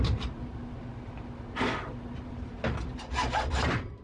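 White plastic dryer vent hood and its collar ring being handled on a wooden board over a metal rack: a few light clicks, a clatter a little under two seconds in, then a cluster of knocks and scrapes near the end.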